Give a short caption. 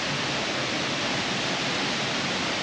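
Waterfall and river rushing below: a steady, even hiss of falling and flowing water.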